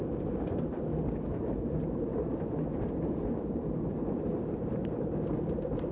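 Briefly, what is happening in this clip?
Vintage wooden electric tram of Sóller running along its track: a steady loud rumble of wheels on rails and the rattling car body.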